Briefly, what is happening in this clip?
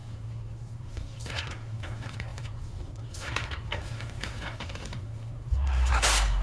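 Sheets of drawing paper rustling as they are leafed through.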